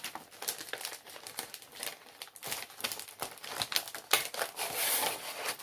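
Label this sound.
packaging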